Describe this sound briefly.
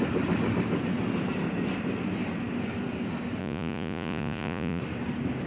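Double-stack intermodal well cars of a freight train rolling past: a steady, loud rumble and clatter of steel wheels on the rails, with a clickety-clack over the rail joints.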